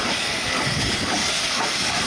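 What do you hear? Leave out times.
W class 4-8-2 steam locomotive W934 passing close, hauling carriages: heavy exhaust beats and steam hiss as it comes up, with short hiss bursts.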